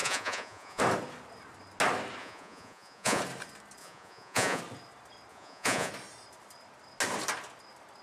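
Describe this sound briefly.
Sledgehammer blows on the sheet-metal cabinet of a GE washing machine.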